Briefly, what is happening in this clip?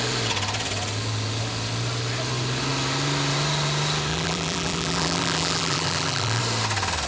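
Diesel hot farm tractor engine running flat out under load as it pulls the sled.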